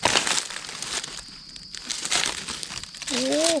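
Dry fallen leaves crackling and rustling in irregular bursts as a hand pushes through leaf litter and undergrowth. A voice breaks in near the end.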